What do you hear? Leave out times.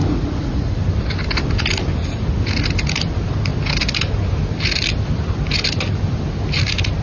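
Small scissors snipping through fabric to cut out a circle.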